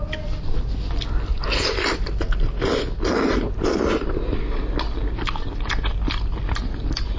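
Close-miked eating of spicy sauced lamb's head: wet clicks and smacks of mouth and gloved fingers on the meat throughout, with four louder sucking sounds between about one and a half and four seconds in as meat is sucked off a bone.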